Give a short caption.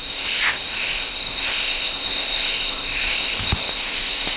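Night-time insect chorus: steady, high-pitched trilling in several layers.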